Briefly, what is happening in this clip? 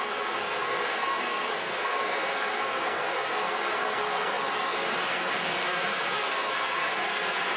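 Lionel O-gauge F3 diesel model train running: a steady mechanical hum of the motors and wheels on the track with a thin high whine, blended with the locomotive's onboard diesel engine sound.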